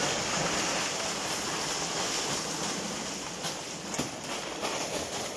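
A five-storey concrete-frame building under construction collapsing: a continuous rumble and clatter of falling concrete, brick and timber props, with a sharp crack a little over three and a half seconds in.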